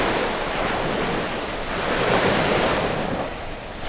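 Sea waves washing on the shore with wind noise, a steady rushing that swells and eases every second or two.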